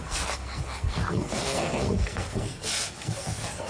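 Pug making faint noisy breaths and snuffles, several short ones over a few seconds.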